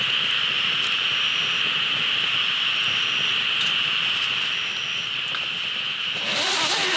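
Steady outdoor campsite ambience: a continuous hiss of traffic on a nearby road, with a steady high-pitched tone over it. About six and a half seconds in, the sound changes and turns brighter.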